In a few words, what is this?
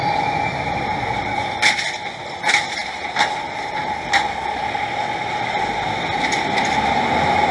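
clicks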